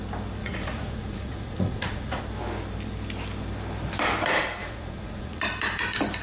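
Metal kitchen utensils clinking against a plate and counter: two sharp clacks about three and a half seconds in, then a quick run of lighter clicks near the end, over a faint steady hum.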